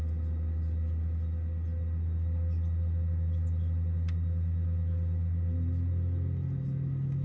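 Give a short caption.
Steady low drone inside an Airbus A320neo cabin standing at the gate, the aircraft's air supply and systems running.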